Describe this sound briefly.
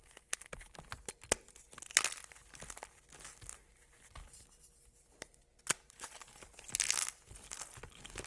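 Hands crushing and crumbling blocks of gym chalk in a bowl.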